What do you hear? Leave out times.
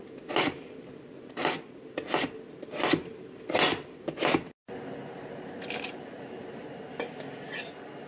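Chef's knife slicing a carrot into strips on a cutting board.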